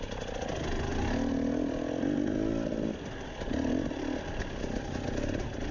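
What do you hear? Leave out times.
Husqvarna TE250i two-stroke dirt bike engine heard from on board, revving up and dropping back again and again as the throttle is worked over rocky trail.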